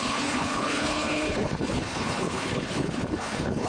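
Small engines of radio-controlled model race trucks running on the circuit: one buzzing engine note climbs steadily for about a second and a half, then several engines rise and fall in pitch together as the trucks accelerate and lift through the corners.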